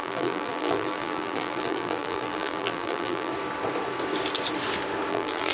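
Steady mechanical hum with a faint constant whine, typical of a kitchen stove or fan, with a few light taps of a knife against the metal kadhai as butter is cut into the simmering vegetables.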